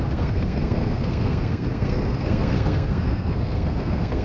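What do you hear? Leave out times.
Steady wind noise on an action camera's microphone aboard a windsurf board planing at about 50 km/h.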